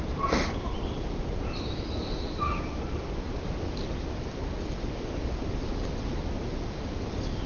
Soundscapes > Nature
dog, birds and forest ambience